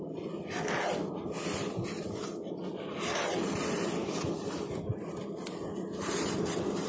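Paper and card rustling and sliding as a handmade card's folded photo strip and panels are handled, with two louder brushing swishes, about a second and a half and about three seconds in.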